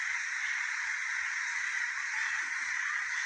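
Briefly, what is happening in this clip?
A steady, dense din of many crows cawing together, with no single call standing out.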